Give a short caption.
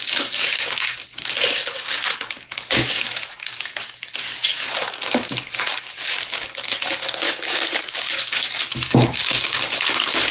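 Clear plastic shrink-wrap crinkling and rustling as a wrapped game pack is handled.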